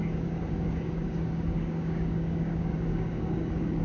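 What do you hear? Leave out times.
Steady airliner cabin drone inside an Airbus A321 on the ground after landing, its engines at idle.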